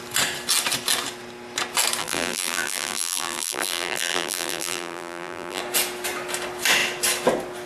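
Hand ratchet and socket clicking in quick runs while loosening the 3/8 in sump cover bolts on a 5 hp Briggs & Stratton engine, with a short pause about five seconds in. A faint steady hum sits underneath.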